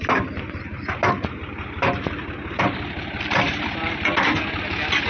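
A spade chopping into packed, muddy earth beside a trailer wheel: about eight sharp strikes, roughly one every three-quarters of a second. A tractor engine idles steadily underneath.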